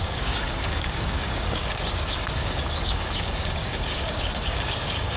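Birds chirping over a low steady rumble, with a couple of sharp crunches about one and a half seconds in as crispy roast pig skin is bitten and chewed.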